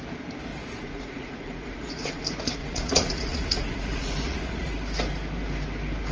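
Wooden spoon stirring chopped spinach into chicken in a clay pot, with several sharp knocks of the spoon against the pot over a steady low hum.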